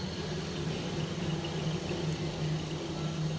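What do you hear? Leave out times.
Steady drone of aircraft and ground-vehicle engines on an airport apron, with a high steady whine over a low hum.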